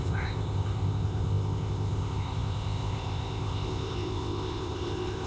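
Kubota KX040-4 mini excavator's diesel engine running steadily while the machine works its boom and bucket.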